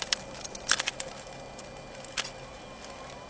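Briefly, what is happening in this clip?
Small sharp clicks and taps from metal trim and spring clamps being handled and set on the edge of a wooden trunk frame.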